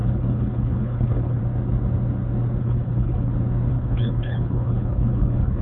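A kitten gives two short, rising chirps close together about three and a half seconds in, over a steady low hum.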